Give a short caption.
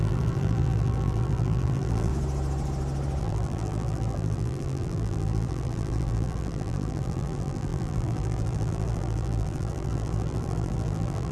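Helicopter engine and rotor running steadily, heard from inside the cabin as a constant low hum with a steady drone.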